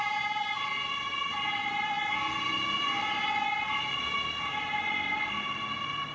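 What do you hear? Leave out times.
German fire-service two-tone siren (Martinshorn) alternating steadily between two pitches.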